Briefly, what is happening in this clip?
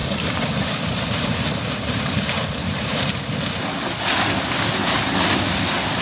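Brubbel cold-water geyser erupting, its carbon-dioxide-driven column of water gushing and splashing down into the basin.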